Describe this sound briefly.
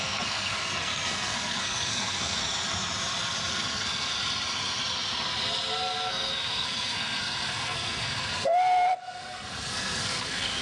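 A steam locomotive's steady hiss of escaping steam as it works slowly past.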